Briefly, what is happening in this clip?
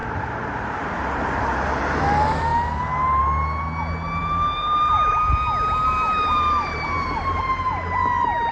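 Fire engine responding with two sirens.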